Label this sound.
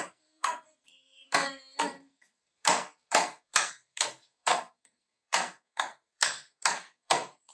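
hand drum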